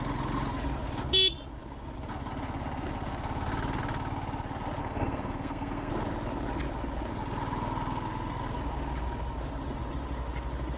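Yamaha FZS single-cylinder motorcycle engine running steadily at low speed while the bike is ridden over a rough dirt track. A short high beep sounds once, about one and a half seconds in.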